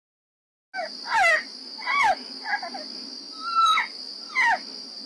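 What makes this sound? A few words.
coyote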